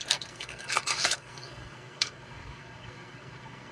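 Crinkling and rustling of a cookie bag as a cookie is taken out: a quick run of crackles in the first second and a half, then one more click a little after two seconds.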